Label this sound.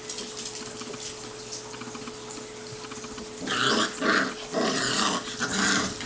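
puppy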